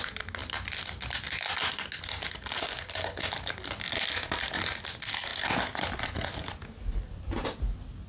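Foil wrapper of a Yu-Gi-Oh! Duel Overload booster pack crinkling and tearing as it is ripped open by hand, a dense crackle that dies away about two-thirds of the way through.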